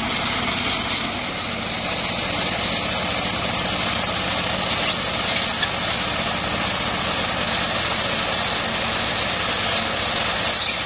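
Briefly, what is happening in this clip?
Homemade table circular saw running steadily while ripping teak boards.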